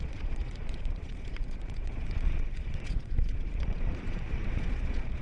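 Dog scooter rolling fast over a dirt track behind a two-dog team: a steady rumble of tyres and wind on the microphone, with scattered small clicks and rattles and a faint steady high whine.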